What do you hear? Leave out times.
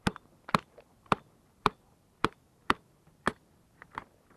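Manual staple gun firing staples through wire mesh into a wooden frame.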